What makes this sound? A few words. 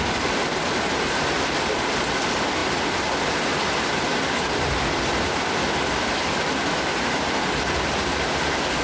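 rain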